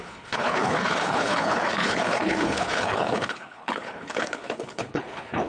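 Skateboard dropped off a trailer roof: a sharp clack as it lands on asphalt, then its wheels rolling for about three seconds, followed by a run of separate sharp clacks near the end.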